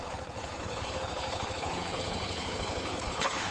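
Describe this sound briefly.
Small motorcycle engine running at low speed, with a few sharp clicks over it.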